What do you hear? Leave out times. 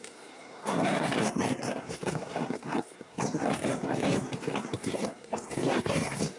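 Vacuum cleaner running over a shag rug covered in confetti, sequins, beads and paper scraps, with dense crackling and rattling as the debris is sucked up over a steady motor whine. The crackling thins out briefly a few times between passes.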